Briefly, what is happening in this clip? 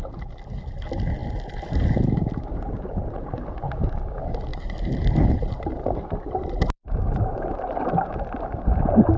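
Muffled underwater sound picked up by a camera submerged among coral: a low, uneven rumble of moving water with gurgling and sloshing, and a faint steady high tone.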